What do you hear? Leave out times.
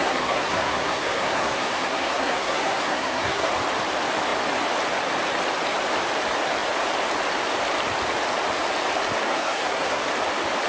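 A broad, shallow river running over a stony riffle, giving a steady rush of water.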